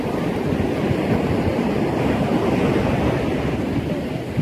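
Sea surf washing up on a sandy beach in a steady rush, with wind rumbling on the microphone.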